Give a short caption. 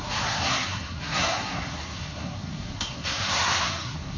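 Commercial kitchen working noise: a steady low hum with several short bursts of hiss-like noise.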